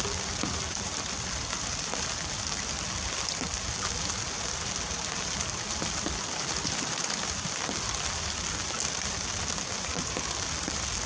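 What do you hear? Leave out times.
Light rain.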